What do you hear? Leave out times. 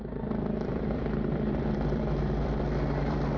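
Air force helicopter flying overhead: the steady drone of its turbine engines and rotor, with a fast rotor beat underneath.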